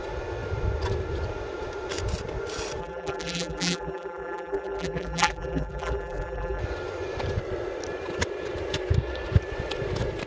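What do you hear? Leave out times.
Scattered clicks and metal knocks of steel square tubing being handled and positioned, over a steady hum.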